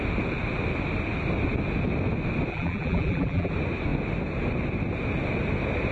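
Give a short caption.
Strong wind buffeting the microphone over surf breaking on a sandy beach: a steady, unbroken wash of wind and wave noise ahead of a storm.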